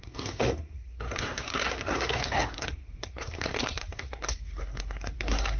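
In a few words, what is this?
plastic bag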